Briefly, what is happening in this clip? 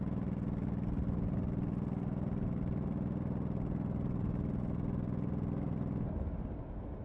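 Honda Shadow 1100's V-twin engine running steadily under way.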